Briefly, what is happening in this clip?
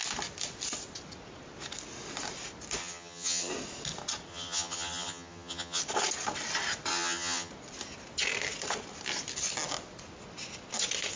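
Stiff paper and card pages of a pop-up picture book being handled and turned.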